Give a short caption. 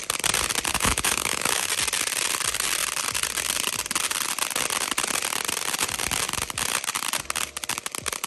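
A 500-gram Majestic Momma fountain firework spraying, with a steady hiss of sparks under a dense run of rapid crackles.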